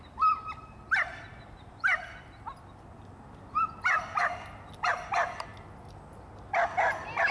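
Small terrier-type dog barking in short, high-pitched yips, a few at a time with gaps, some led in by a brief whine. A quicker run of yips comes near the end.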